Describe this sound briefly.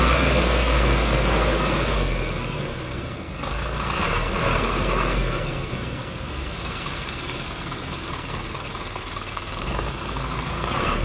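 Thaco Forland dump truck's diesel engine running while its hydraulic hoist tips the bed to unload sand.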